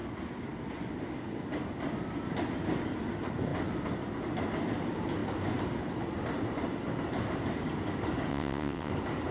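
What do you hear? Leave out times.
New York City subway train running past on the elevated steel structure.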